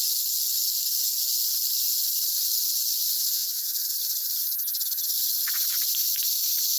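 Prairie rattlesnake rattling continuously, a steady high-pitched buzz from its tail. It is the defensive warning rattle of a disturbed snake.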